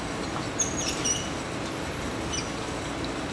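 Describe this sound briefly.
Steady mechanical running noise of workshop machinery: a constant hum with a few brief, high squeaks scattered through it.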